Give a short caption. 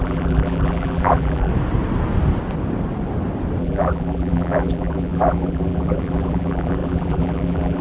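A dog barking.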